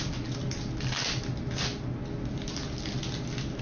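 Trading-card pack wrapper crinkling and tearing as it is ripped open by hand. There are three sharp bursts in the first two seconds, the loudest about a second in, then only quieter handling.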